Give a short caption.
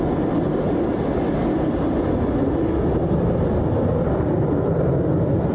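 Distant jet roar of an F-22 Raptor's twin Pratt & Whitney F119 turbofans, steady throughout the display pass.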